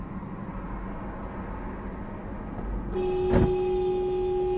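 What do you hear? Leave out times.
Car driving with steady road and tyre noise.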